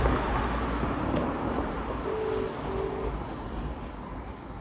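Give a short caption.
A vehicle passing on a wet road.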